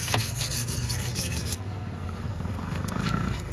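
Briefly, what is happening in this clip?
Scraping and rubbing as a large stingray is handled and cut on a wet wooden table, over a steady low outdoor rumble.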